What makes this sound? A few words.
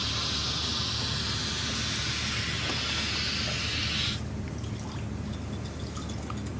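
hiss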